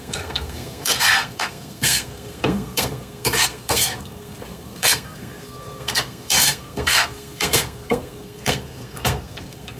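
Metal spoon stirring and scraping chicken and green vegetables around a stainless steel skillet, in irregular strokes about two a second, while the food sizzles over the gas flame.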